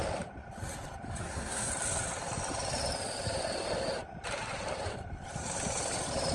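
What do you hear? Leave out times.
Wood lathe running with a steady motor whine while a gouge cuts a spinning wooden vase: a rough scraping of tool on wood, broken by short pauses as the tool lifts off.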